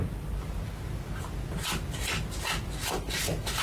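A deck of tarot cards being shuffled by hand. It is quiet at first, then about two seconds in comes a faint run of about seven quick, crisp card strokes.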